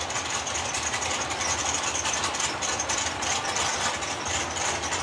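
Nitrous drag cars' engines idling at the start line, a steady low rumble.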